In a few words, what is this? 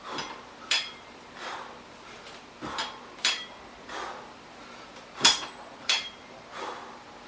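dumbbell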